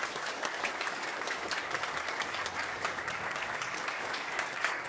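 An audience applauding: many hands clapping in a steady patter that keeps an even level throughout.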